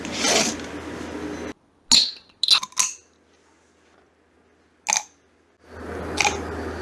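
Ice cubes dropped one by one into a tall glass, a handful of sharp clinks: three close together, then two more spaced apart.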